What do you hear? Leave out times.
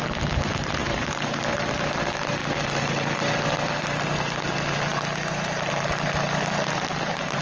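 Small outboard motor running steadily on a bathtub boat, a low even hum, under a constant crackling hiss of fine ticks.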